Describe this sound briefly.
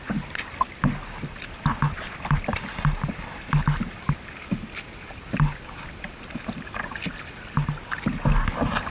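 Choppy lake water slapping and splashing against a kayak's hull, in irregular splashes.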